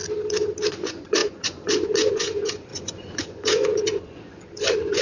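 A knife slicing thin rounds off a green gourd held in the hand: a quick, even run of faint, crisp cuts, about four or five a second.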